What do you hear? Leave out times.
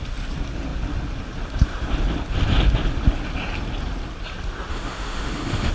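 Wind buffeting the microphone over a steady low rumble aboard a party fishing boat.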